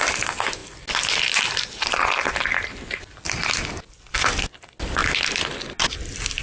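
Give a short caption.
Dried plaster clay crust on a balloon being cracked and crushed by hand: irregular crackling and crunching bursts as the brittle shell breaks up and crumbles.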